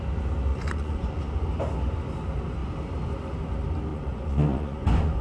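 Desktop PC just switched on with its new 650-watt power supply, fans running as a steady low hum. A few light clicks come through, then a sharper knock near the end.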